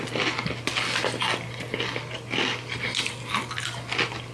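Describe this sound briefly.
A person biting and chewing Takis, rolled corn tortilla chips.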